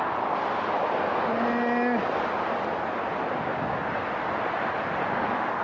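Steady hiss of distant road traffic, with a short flat tone about one and a half seconds in that stops abruptly.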